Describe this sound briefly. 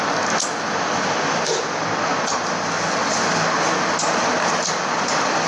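Steady background hiss with a handful of short, sharp clicks and taps scattered through it, from a paper booklet and a small cardboard watch box being handled.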